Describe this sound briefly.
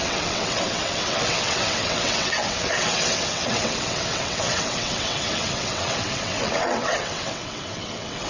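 Onion-tomato masala sizzling in a pot while a perforated metal spatula stirs and scrapes through it.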